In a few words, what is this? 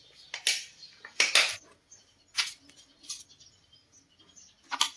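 food handling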